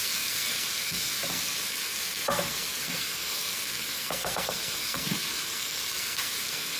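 Spice paste frying in a pan with a steady, faint sizzle as it is cooked down until its water is gone, while wooden spatulas stir and knock against the pan. A sharp knock comes about two and a half seconds in and a quick run of four clicks near five seconds.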